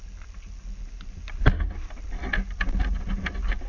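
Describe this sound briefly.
Low rumble of wind buffeting a phone's microphone, with scattered clicks and crunches from handling and footsteps on loose rock.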